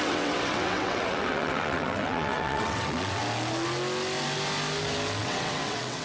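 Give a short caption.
Two drag-racing cars, one a Pro Mod Dodge Viper, making a full-throttle pass down the strip.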